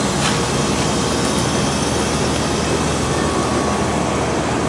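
Outdoor air-conditioning condenser unit running: a steady low hum under an even rush of fan air.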